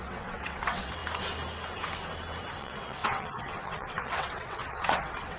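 Paper and packaging rustling and crinkling as items are taken out of a cardboard shipping box, in a few short irregular bursts, the loudest about two and a half seconds in and again about four and a half seconds in.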